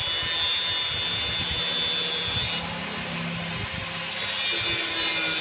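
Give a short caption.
Electric angle grinder grinding against a metal bracket in four long passes, the harsh grinding easing off briefly between them.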